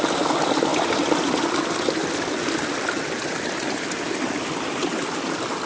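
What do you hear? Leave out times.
Muddy rainwater runoff flowing and trickling along a small weeded ditch: a steady sound of running water.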